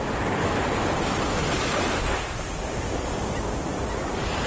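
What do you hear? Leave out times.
Surf washing up a sandy beach, a rushing noise that swells and eases.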